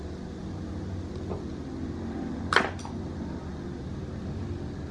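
A cat gnawing a silvervine (matatabi) stick: one sharp snap about two and a half seconds in, with a fainter one just after, over a steady low hum.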